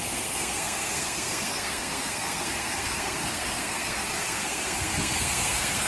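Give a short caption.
Steady rush of a stream of water cascading over sandstone rocks at a small waterfall.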